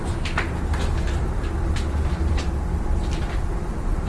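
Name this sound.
footsteps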